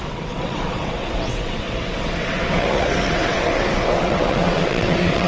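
Rushing wind and road noise from a bicycle ride, slowly growing louder, with a faint steady engine drone underneath from about halfway through.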